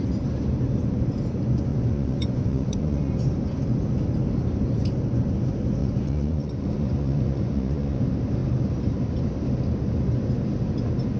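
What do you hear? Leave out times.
Steady low drone of an Airbus A380's passenger cabin in flight, the airflow and engine noise heard from a seat, with a few faint light clicks now and then.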